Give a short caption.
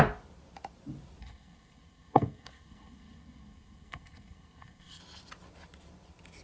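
Cardboard AirPods Pro packaging handled on a wooden table.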